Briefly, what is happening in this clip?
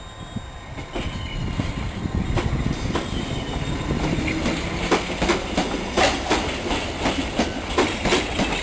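London Underground District line train running along the platform and moving away.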